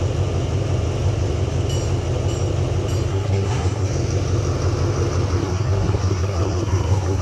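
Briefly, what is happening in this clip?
Diesel locomotive engine idling at a standstill: a steady low drone with a constant hum above it.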